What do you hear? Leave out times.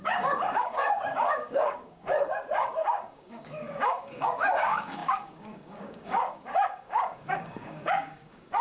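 Mixed-breed dogs barking repeatedly, short sharp barks coming in quick runs that overlap, with brief lulls between runs.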